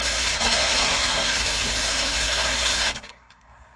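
A 50 hp Johnson outboard motor being cranked on its electric starter, with the cowling off. It cranks steadily and then cuts off about three seconds in without the engine firing: a failed start.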